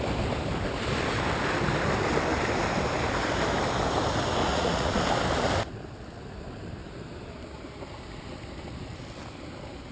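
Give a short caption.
Floodwater rushing out of a culvert into a canal: a loud, steady rush of churning water.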